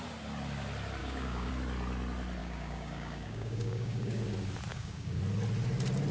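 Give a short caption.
Dodge Ram pickup engine revving hard and easing off again and again, pitch rising and falling, as the truck drives through deep mud.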